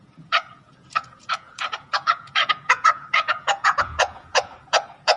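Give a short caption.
Male chukar partridge calling.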